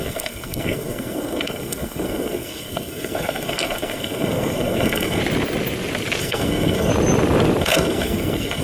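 Mountain bike rolling over rock slabs and leaf-covered trail: a steady rumble of the tyres, with several sharp knocks from the bike striking rock, the loudest a quick double knock near the end.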